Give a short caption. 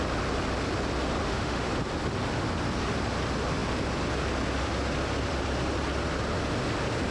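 Steady wind rush on the microphone from a KTM 1290 Super Adventure motorcycle at road speed, with its V-twin engine running underneath.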